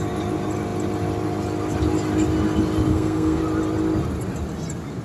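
Auto-rickshaw engine running as it drives along, heard from inside the open cabin, with road noise and a steady hum that drops away about four seconds in.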